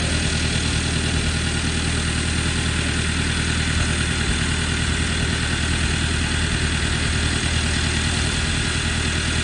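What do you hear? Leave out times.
Massey Ferguson tractor engine running steadily at low revs, an even unchanging hum.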